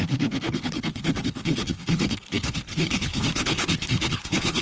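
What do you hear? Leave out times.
Leatherman Wave Plus multitool's folding saw blade cutting a thin green birch stem with quick back-and-forth strokes.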